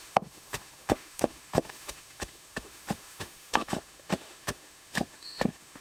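Blade chopping on wood, a steady run of sharp strikes at about three a second.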